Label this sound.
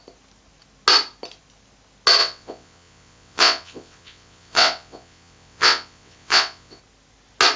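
hammer and chisel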